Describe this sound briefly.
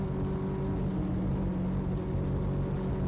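A Legend race car's Yamaha motorcycle four-cylinder engine running hard at racing speed over wind and tyre noise.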